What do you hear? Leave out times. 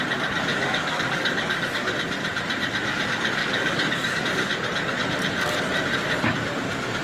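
O-gauge model tram running along its layout track under a steady background din.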